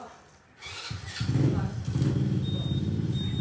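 An engine starts running about half a second in, loud and low with a fast, even pulse, and keeps going; a thin high tone sounds briefly near the end.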